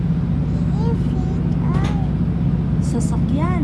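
Passenger train carriage heard from inside: a steady low rumble and hum, with a few soft voice sounds over it.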